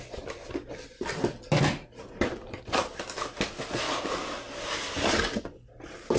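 A cardboard board-game box and the cardboard pieces inside it being opened and handled: irregular rustling, scraping and light knocks.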